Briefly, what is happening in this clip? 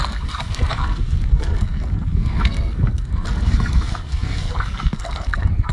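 Wind buffeting the microphone as a steady low rumble, over water lapping against an inflatable boat, with scattered small ticks.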